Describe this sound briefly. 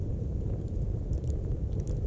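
Self-feeding fire of leaning split logs burning, a steady low rumble of flame with scattered sharp crackles and pops from the wood.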